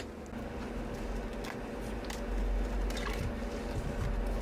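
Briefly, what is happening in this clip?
Irregular small clicks and snaps as a tool works around the edge of a Wiko View 2 smartphone's back cover and its clips are pried loose, with a steady low hum underneath.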